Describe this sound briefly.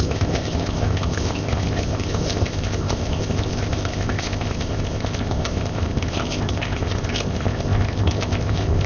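Steady, unbroken running-water noise, a continuous watery rush with no pauses or changes, of the kind used as the masking track of a subliminal audio.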